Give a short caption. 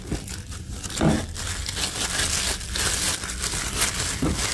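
Clear plastic packaging bag crinkling and tearing as a blender bottle lid is pulled out of it.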